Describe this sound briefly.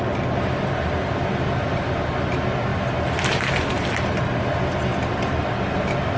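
Plastic bag of soup and oyster crackers crinkling and crackers crumbling as they are taken out by hand and dropped into a bowl.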